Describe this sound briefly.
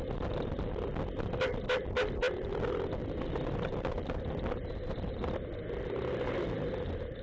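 Motorcycle riding on a wet road: engine running under heavy wind rumble on the microphone.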